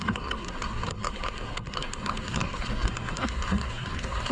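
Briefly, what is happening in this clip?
Heavy rain falling steadily, with many drops ticking close by over a low rumble.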